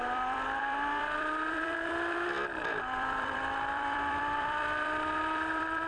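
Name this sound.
car engine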